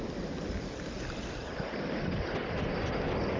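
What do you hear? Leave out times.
Sea surf breaking and washing among the granite boulders of a rock breakwater, mixed with wind rumbling on the microphone.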